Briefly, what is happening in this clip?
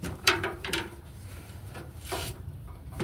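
Irregular plastic clicks, knocks and scrapes as a washing machine's drain pump and its casing are handled and worked loose by hand.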